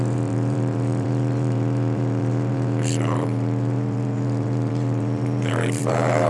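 Steady 40 Hz sine test tone played through a Dual XDM17BT car stereo, heard as a constant low drone with a stack of overtones. The volume sits just below the level where the head unit's output starts to clip.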